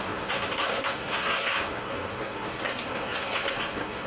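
Knife and fork scraping and clicking on a plate during a meal, in two clusters about a second long, with a brief clink near the middle.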